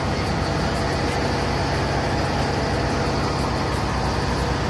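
Steady drone of a river passenger boat's engine under way, mixed with the even rush of wind and water.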